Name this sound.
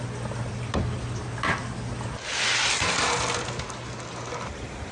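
marble run pieces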